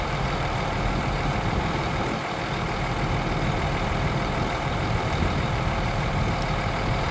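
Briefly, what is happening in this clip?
Heavy diesel engines of a dump truck and a Shantui DH17 bulldozer running steadily while the truck's bed tips up to unload sand.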